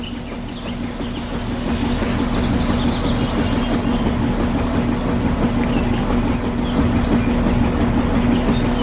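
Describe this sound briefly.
A small electric motor running a miniature water pump, a steady hum with water pouring.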